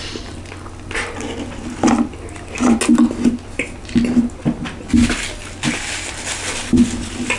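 A person chewing a big mouthful of a fried-chicken burger stuffed with chips, with irregular wet mouth sounds and a couple of sharper smacks past the middle.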